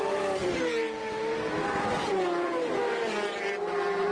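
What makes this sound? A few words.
motorcycle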